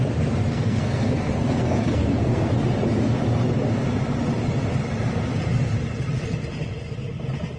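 Freight train of log-laden and empty stake wagons rolling past, steel wheels rumbling on the rails. The noise fades away from about five and a half seconds in as the last wagon passes.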